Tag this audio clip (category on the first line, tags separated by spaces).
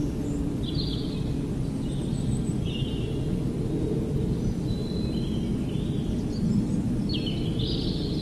Soundscapes > Nature
artistic-intervention Dendrophone nature soundscape